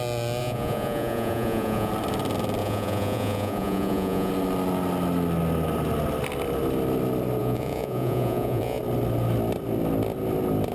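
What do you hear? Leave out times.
100cc two-stroke racing kart engine heard from on board, revs rising and falling through a series of corners.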